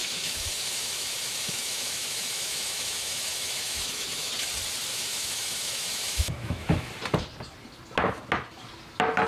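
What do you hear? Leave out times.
Kitchen faucet running into the sink.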